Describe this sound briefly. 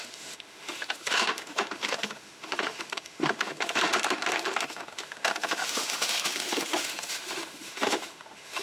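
Plastic toy trucks and small plastic toy trash pieces being handled, loaded and tipped, giving irregular clicks and rattling clatter.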